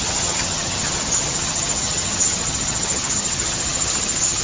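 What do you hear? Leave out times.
Insect chorus trilling steadily at a high pitch.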